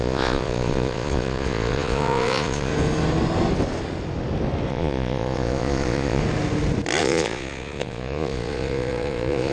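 Sport bike engine running under way as heard from the rider's seat, with wind rush; its pitch rises about two and a half seconds in and drops again a second later. Near the end a brief loud rush with a falling pitch passes over it.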